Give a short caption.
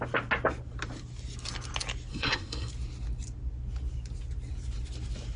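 Craft supplies being handled on a work mat.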